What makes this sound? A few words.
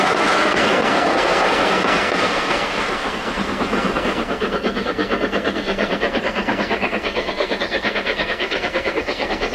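steam train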